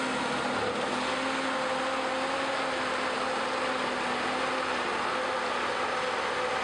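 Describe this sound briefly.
Compact track loader running at high revs with a hydraulic brush cutter attachment spinning as it cuts through brush, a steady drone of engine and cutter.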